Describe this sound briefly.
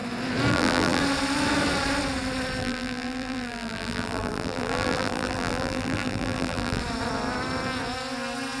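Electric motors and propellers of a camera drone in flight: a steady whine whose pitch drifts up and down as the motors change speed.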